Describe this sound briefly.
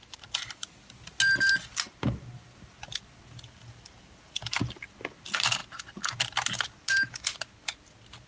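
Irregular small clicks, taps and scrapes of hand tools and small metal and plastic parts being handled on an opened cassette Walkman's mechanism. The clicks come in loose clusters.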